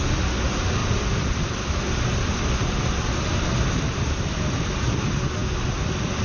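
Steady rushing of water running down a water slide's runout channel and splashing into the pool at its foot.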